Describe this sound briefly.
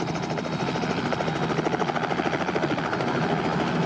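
Robinson R66 helicopter lifting off from grass into a hover and flying away, its turbine and main rotor running steadily.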